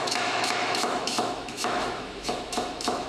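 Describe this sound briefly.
Chef's knife chopping a red onion on a plastic cutting board.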